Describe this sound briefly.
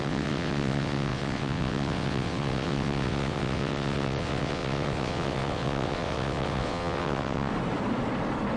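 Belanger FreeStyler soft-touch automatic car wash heard from inside the car: a loud, steady rush of water spraying and pouring over the body and glass while the wash machinery runs.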